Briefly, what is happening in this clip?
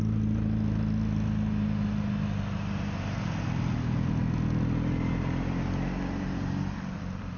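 A string of MINI convertibles driving slowly past one after another, their four-cylinder petrol engines swelling as each car nears and fading as it leaves.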